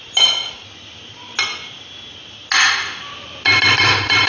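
Metal spoon clinking against a glass baking dish as pasta is pushed around and levelled in it: three separate clinks, then a quick run of clinks near the end.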